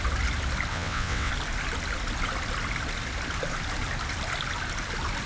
Pakruojis, Lithuania, at the old watermill
waterflow at the old watermill and a plane above